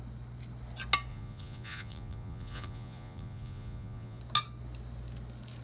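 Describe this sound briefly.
Soft pats and squishes of wet hands pressing and shaping sticky rice dough around a minced-meat filling for rice kubba, with a few sharp clinks.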